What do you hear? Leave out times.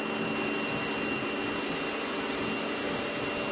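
Kärcher electric pressure washer running steadily, its motor and pump giving a constant hum with a steady high-pitched whine, while the water jet hisses against a motorcycle.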